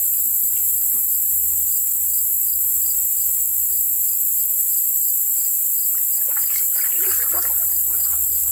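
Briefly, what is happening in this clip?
Steady high insect drone over a river, with soft water sounds and a few light knocks from the canoe and fishing gear.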